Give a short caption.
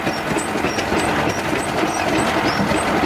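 Sagar straight-stitch sewing machine running steadily, stitching through cotton cloth with a rhythmic clatter and light repeated ticks. The machine is set for short, dense stitches.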